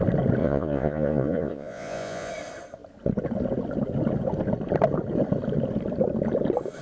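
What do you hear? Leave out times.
Scuba regulator breathing heard underwater: a short hiss of inhalation.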